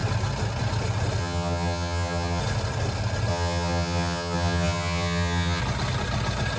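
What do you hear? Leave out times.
Sea-Doo GSX jet ski's two-stroke Rotax engine catching and running steadily at idle out of the water.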